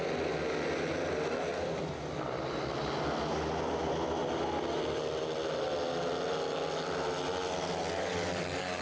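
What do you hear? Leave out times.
Four speedway bikes, each a 500cc single-cylinder methanol-burning engine, racing a heat.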